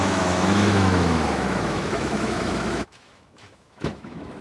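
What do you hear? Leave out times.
Volkswagen van engine running as it drives up.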